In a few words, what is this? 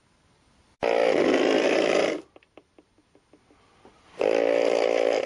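robot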